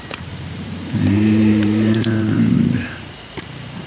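A man's voice humming a steady, low "mmm" for about two seconds, starting about a second in, with a single sharp click partway through.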